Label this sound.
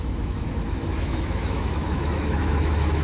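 bus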